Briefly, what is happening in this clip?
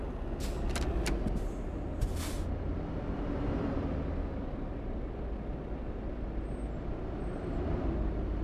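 Car driving along: steady low rumble of engine and road noise.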